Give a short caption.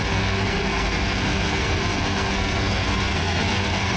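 Diesel engine of a Komatsu HM400 articulated dump truck running steadily, a deep even hum.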